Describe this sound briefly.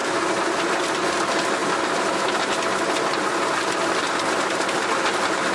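Massey Ferguson 275 4x4 tractor's diesel engine running steadily under load, driving a rear rotary tiller through the soil.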